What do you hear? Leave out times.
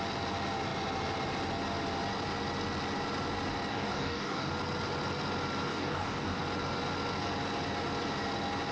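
John Deere 8320R tractor's six-cylinder diesel running steadily, heard close by the front wheel, with a steady mechanical whine over the engine noise.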